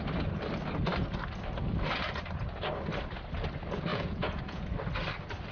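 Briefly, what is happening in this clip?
Wind buffeting the microphone on a sailboat's foredeck, with irregular sharp cracks, knocks and rattles from the loose sail and rigging while the sail is hauled up at the mast.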